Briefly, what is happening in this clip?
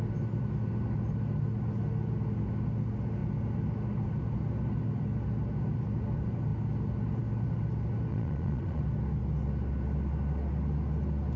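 Cabin hum of a Boeing 737 MAX 8 taxiing, its CFM LEAP-1B engines at idle: a steady low drone with a few held tones.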